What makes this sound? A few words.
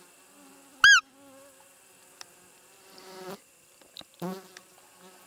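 game call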